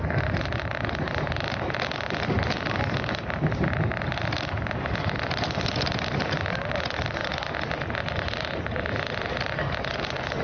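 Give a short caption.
Passenger train car rolling along the track, heard from aboard: a steady rumble with a dense, continuous rattle and clicking of the wheels and car, and wind on the microphone.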